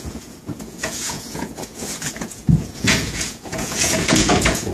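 Husky-wolf mix puppies moving about a wooden pen: scattered knocks and thumps against the boards and floor. The loudest is a thud a little past halfway, with a cluster of knocks near the end.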